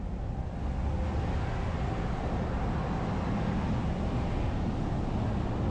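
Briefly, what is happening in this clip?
City bus idling with a low steady engine note.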